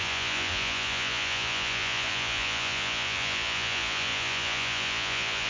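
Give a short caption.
Steady hiss with a faint low hum underneath, unchanging throughout: the background noise of a poor-quality recording.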